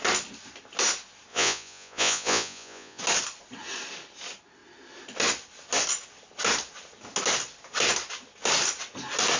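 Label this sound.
breathing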